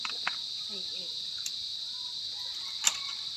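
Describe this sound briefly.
Steady high-pitched chorus of insects.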